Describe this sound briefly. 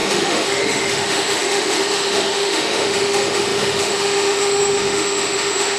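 Steady whine of a scale RC Terex crawler excavator's hydraulic pump running as the model digs, one constant tone over a hiss, with faint regular beeping at times.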